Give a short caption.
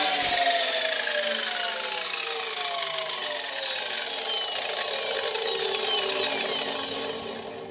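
Abrasive chop saw cutting through steel exhaust tubing: a loud, harsh grinding, its pitch wavering as the wheel is pressed through.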